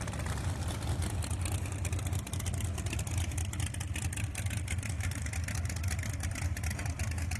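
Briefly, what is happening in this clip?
Drag-race car engines running loudly and steadily. Race cars run down the strip.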